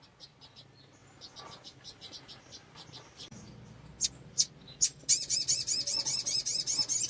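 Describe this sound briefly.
Female sunbird (sogon) in breeding condition calling.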